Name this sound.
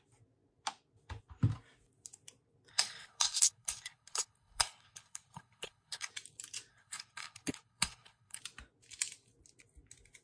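Lego bricks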